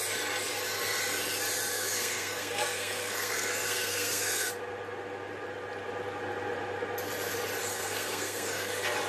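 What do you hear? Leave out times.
A motor-driven lac-bonded corundum grinding wheel running with a steady hum, and a steel blade held against it grinding with a bright hiss.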